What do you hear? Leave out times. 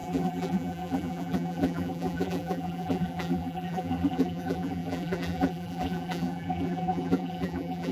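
Former JR East 205 series electric commuter train passing close by: a dense run of rapid wheel clicks over the rail joints on top of the cars' rumble.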